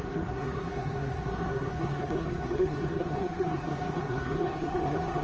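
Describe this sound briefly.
Claas Jaguar 950 self-propelled forage harvester chopping maize: a steady high whine from the chopper over a low engine rumble. It grows louder as the machine comes closer.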